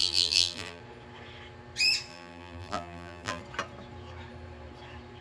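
A bird chirps a quick run of high calls at the start and one more about two seconds in. A few light clicks follow as sliced kamias drop from a bowl into a metal cooking pot, over a steady low hum.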